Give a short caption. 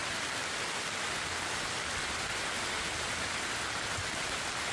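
Steady rain falling.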